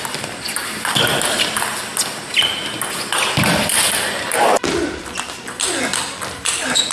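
Table tennis rallies: the ball is struck back and forth, making quick, uneven clicks off the bats and bouncing on the table.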